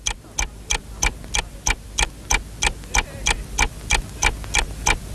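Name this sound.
ticking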